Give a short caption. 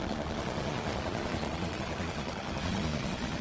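Motorcycle engines idling, among them a Yamaha FZ750 inline-four breathing through a Poison S1R aftermarket exhaust.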